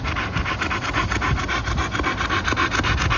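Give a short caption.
A boxer dog panting rapidly with her mouth open, winded from chasing a ball. She pauses briefly a couple of times.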